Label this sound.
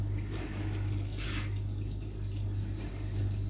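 room hum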